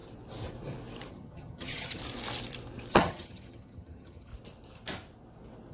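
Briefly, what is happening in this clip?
Scissors snipping through a plastic packing strap.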